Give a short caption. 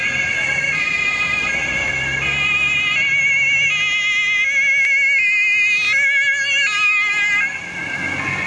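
German police two-tone siren (Martinshorn) sounding its alternating high-low tones.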